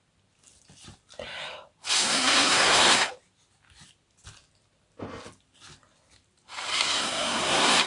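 Two long breaths of a person blowing hard onto wet acrylic paint, each a steady rush of air about a second long, the second about four seconds after the first, with faint rustling between them.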